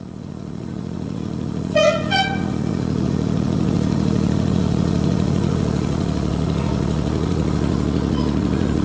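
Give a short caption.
Miniature diesel-hydraulic Bo-Bo locomotive D1994 "Eastleigh" running as it approaches.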